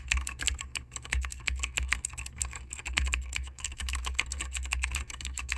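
Rapid, irregular light clicking, several clicks a second, over a faint low rumble.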